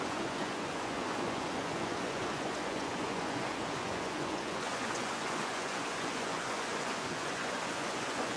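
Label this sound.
river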